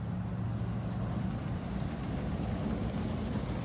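Steady outdoor background: a low, even hum under a high, unbroken drone like insects calling.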